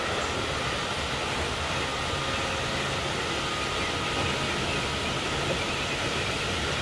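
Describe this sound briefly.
Keikyu 2100 series electric train running at speed, heard from inside the car. It gives a steady rumble of wheels on rail with a faint high whine from the Toyo IGBT-inverter drive, and a few short sharp clicks.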